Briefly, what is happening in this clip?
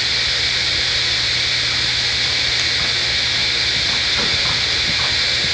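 A reining horse loping on soft arena dirt.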